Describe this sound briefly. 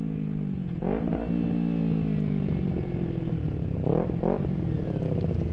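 Kawasaki Ninja 250's parallel-twin engine through a Leo Vince GP Corsa slip-on exhaust, revved again and again, its pitch rising sharply and falling away between each blip.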